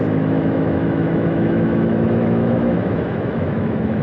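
A Bajaj Super 150 scooter's single-cylinder two-stroke engine running steadily as it is ridden along, its note shifting slightly about three seconds in.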